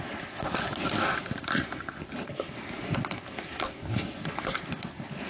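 Pug–Boston terrier mix and German shorthaired pointer play-biting on bedding: mouthing and chewing sounds with scattered sharp clicks, the sharpest about three and a half seconds in.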